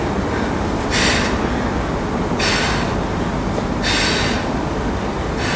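A man breathing out hard with each rep of a heavy dumbbell floor press: four sharp breaths about a second and a half apart.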